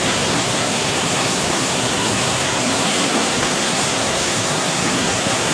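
Steady rush of water from a tall waterfall and the shallow stream below it cascading over boulders.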